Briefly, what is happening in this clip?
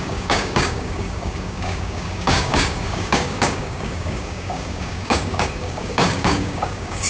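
Freight train's container flat wagons rolling past: a steady low rumble with clickety-clack of the wheel sets over rail joints.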